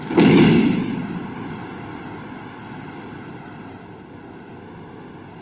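A judoka's body landing on the tatami in a breakfall after a throw: one heavy thud about three-quarters of half a second in, dying away over about a second.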